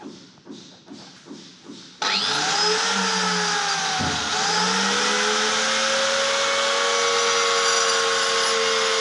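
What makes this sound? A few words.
marble cutter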